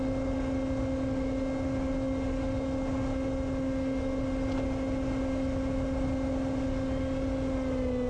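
Steady hum of the S800 Reptile flying wing's brushless motor and propeller, holding one pitch at cruise throttle as it flies overhead, with strong wind rumbling on the microphone. Near the end a short, louder wavering tone cuts in.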